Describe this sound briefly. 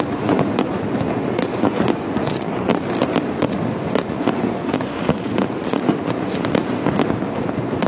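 Aerial firework shells bursting in rapid succession.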